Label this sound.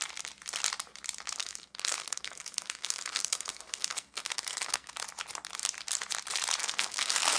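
plastic wrapper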